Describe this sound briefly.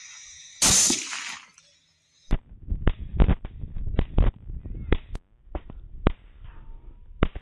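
Rifle shots fired in quick succession at feral hogs.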